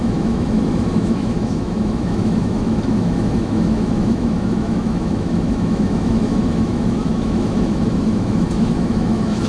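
Steady cabin noise of an Airbus A380 airliner descending to land, heard inside the cabin at a window seat: engine and airflow noise with a steady low drone.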